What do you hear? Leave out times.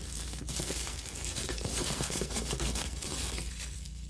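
Thin clear plastic bag crinkling and rustling as a plastic blender bottle is slid out of it and the bag is crumpled, a busy run of small crackles.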